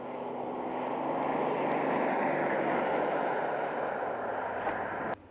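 1987 Ford Ranger pickup with its 2.9-litre Cologne V6 driving past, the engine and tyre noise swelling as it approaches, peaking about two and a half seconds in, then fading as it pulls away. The sound cuts off suddenly near the end.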